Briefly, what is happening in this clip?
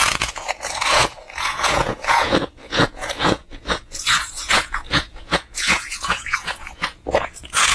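Ice being bitten and chewed.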